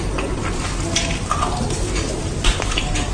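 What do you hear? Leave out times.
Close-miked chewing and biting of grilled lamb rib meat off the bone, a run of irregular short clicks and crackles.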